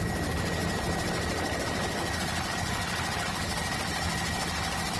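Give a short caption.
Helicopter in flight, heard from on board: a steady low drone from the rotor and engine with a thin high whine above it, easing slightly in loudness over the stretch.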